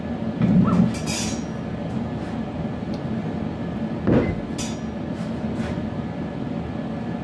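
Light metallic clinks, then one sharp click about halfway through, as hands work at a CNC router's spindle head. A steady low machine hum runs underneath.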